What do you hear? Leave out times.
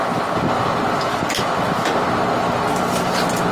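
A few light clicks of plastic paint bottles being picked up and set down on the bench, over a steady mechanical hum.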